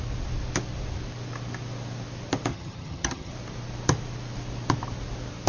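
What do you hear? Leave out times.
Small neodymium magnet balls clicking as clusters of them are snapped onto and handled on a sphere of magnet balls.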